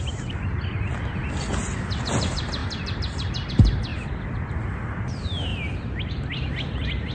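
Songbirds chirping in an open field, with a quick trill and a few falling whistles over a steady low outdoor rumble. A single dull thump sounds about three and a half seconds in.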